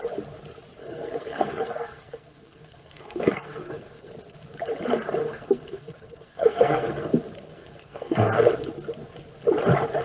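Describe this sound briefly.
Snorkeler breathing through a snorkel, heard underwater through the camera housing.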